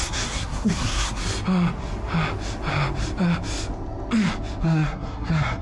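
A man panting and gasping hard, with a short breath roughly every half second to second. Many of the breaths carry a brief groan that falls in pitch. It is the heavy breathing of someone struggling against being held.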